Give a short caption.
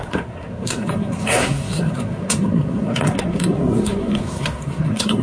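Close-up eating sounds of rice and curry eaten by hand: wet mouth clicks, chewing and lip smacks, with fingers mixing rice on a plate.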